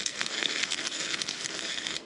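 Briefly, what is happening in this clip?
Stick (arc) welding on the Simder SD5010 Pro multi-process welder.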